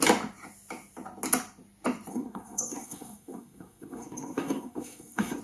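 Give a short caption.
Hand-tool work on a Gotway MS3 electric unicycle's plastic casing: screws are backed out and handled with a screwdriver, giving irregular small clicks, scrapes and taps, some louder than others.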